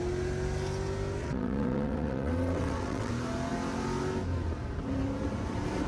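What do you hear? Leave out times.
LS V8 in a BMW E36, heard from inside the cabin, accelerating hard in several pulls, its pitch climbing through each one. The last pull runs past 6,000 rpm.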